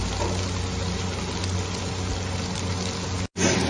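Tomato-onion masala sizzling steadily in oil in an iron kadai as it is fried down, the oil starting to separate. The sound drops out briefly about three and a half seconds in.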